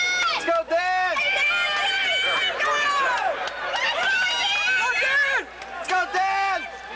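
A spectator close by yelling and cheering on a runner in a race: several long, high-pitched shouts, loud against the quieter stadium background.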